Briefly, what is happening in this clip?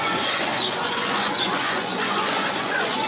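Wet mud being pressed and smoothed over a roof by hand, a smearing, scraping hiss that comes and goes, with small birds chirping throughout.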